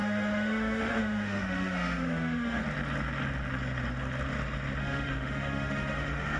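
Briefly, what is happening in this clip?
Superstox stock car engine at racing speed, heard from on board the car.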